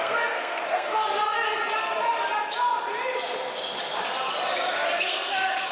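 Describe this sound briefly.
Basketball game in a gym: the ball bouncing on the hardwood court, with many overlapping voices of players and spectators calling out. The sound echoes through the large hall.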